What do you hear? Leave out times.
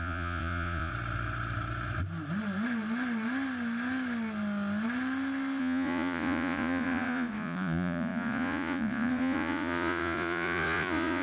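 Superbike engine idling steadily, heard from on the bike.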